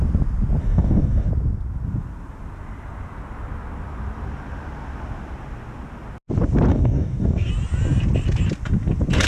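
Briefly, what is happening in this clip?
A low, noisy rumble.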